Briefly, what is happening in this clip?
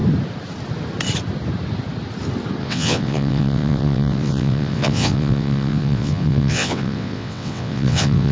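Shovel digging into loose garden soil, its blade scraping and striking, with shovelfuls of dirt tossed into a wheelbarrow.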